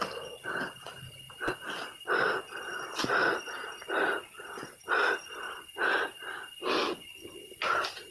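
A person breathing hard and fast, about two wheezy breaths a second.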